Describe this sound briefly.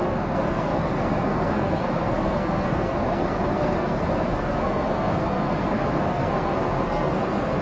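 Steady cabin noise inside a Boeing 777-300ER: an even, loud rush of engine and airflow noise.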